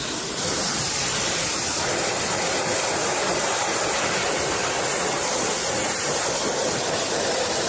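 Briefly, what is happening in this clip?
Pressure washer jet spraying onto an alloy wheel and tyre, rinsing off wheel cleaner.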